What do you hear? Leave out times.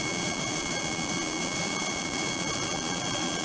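A steady machine hum with several steady high tones over a noisy wash, from a water tank driven by ultrasonic equipment with a liquid-circulation pump.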